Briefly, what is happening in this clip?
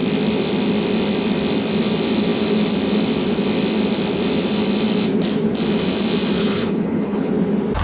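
TIG welding arc on steel.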